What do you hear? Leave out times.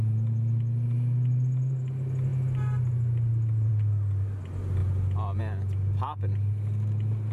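BMW E90 M3's V8 engine heard from inside the cabin while driving at low speed.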